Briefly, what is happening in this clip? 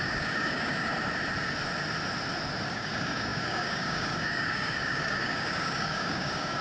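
Skis sliding and scraping over a groomed, hard-packed ski run, with wind noise on a helmet-mounted camera.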